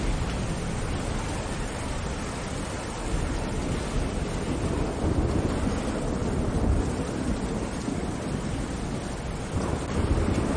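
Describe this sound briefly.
Heavy rain falling steadily, with low rumbles of thunder rolling underneath.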